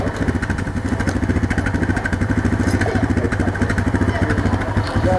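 ATV engine running at a steady idle, an even rapid putter with no revving.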